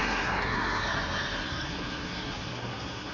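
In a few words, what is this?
jet airliner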